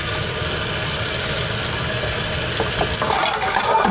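Kitchen faucet turned on: its stream runs steadily onto dishes in a stainless steel sink. In the last second, plates and pans clink and knock as they are handled under the water.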